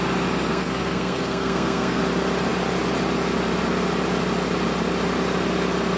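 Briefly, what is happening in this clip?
Hecht 6420 petrol branch chipper running steadily at working speed.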